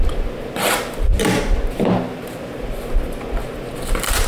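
Hands scraping and rustling the plastic shrink-wrap on a cardboard trading-card box as it is being opened, in a few short strokes about half a second in, near the middle and near the end.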